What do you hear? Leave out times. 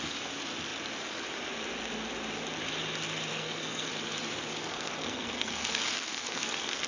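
Thick slices of Spam frying in a non-stick pan.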